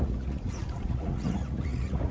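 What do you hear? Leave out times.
Wind rumbling on the microphone over choppy water around a small boat.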